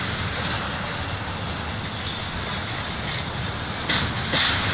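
Double-stack intermodal freight train of well cars rolling past: a steady rumble of wheels on the rails, with two sharp clanks about four seconds in, the second the loudest.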